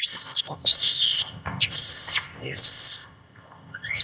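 Infant macaque screaming in distress: five shrill, high-pitched screams that arch up and down in pitch, each about half a second long, the last one near the end.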